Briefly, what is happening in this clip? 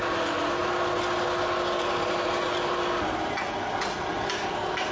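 Construction-site crane machinery running.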